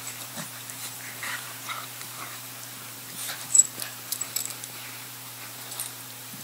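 Two small dogs play-wrestling on carpet: faint dog noises and scuffling, with one sharp click about four seconds in, over a steady low hum.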